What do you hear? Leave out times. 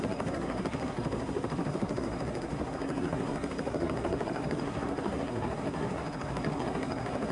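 Helicopter rotor noise: a loud, rapid, continuous chopping with a steady hum beneath it, from a helicopter hovering close overhead during a cable hoist.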